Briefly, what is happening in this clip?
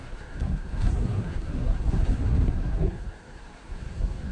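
Wind buffeting the microphone outdoors: a low, uneven rumble that swells and fades.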